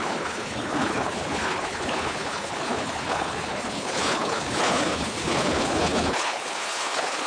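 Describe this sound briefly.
Wind buffeting the microphone over the steady rush and splash of a moving boat's bow wave through open sea.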